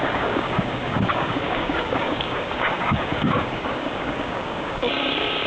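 Dogs playing in a yard: scattered small scuffles and clicks over a steady hiss. A steady high tone starts about four and a half seconds in and cuts off abruptly.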